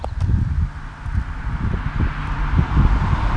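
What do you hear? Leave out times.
Wind buffeting the camera microphone in gusts, a heavy uneven rumble.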